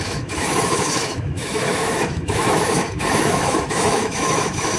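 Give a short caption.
A turning tool cutting a large wooden log blank spinning on a wood lathe: a continuous rough shaving and scraping noise, broken by many brief gaps as the cut stops and starts, while the blank is roughed into shape.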